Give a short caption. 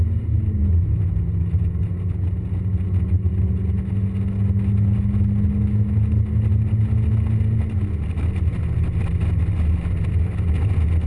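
Mazda Miata's four-cylinder engine running hard at track speed, heard from the open cockpit with wind rushing past.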